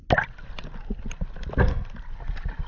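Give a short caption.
Muffled water rumble and sloshing picked up by an action camera in a waterproof housing, in and just under the water, with scattered clicks.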